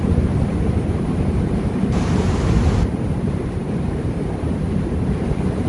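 Steady rush of a monsoon-swollen mountain river, deepest in the low end, with a brief louder hiss lasting about a second roughly two and a half seconds in.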